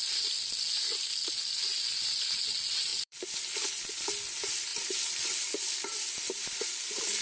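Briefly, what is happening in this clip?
Khmer curry paste of turmeric, garlic, galangal and lemongrass sizzling steadily as it fries in hot soybean oil in a metal pot.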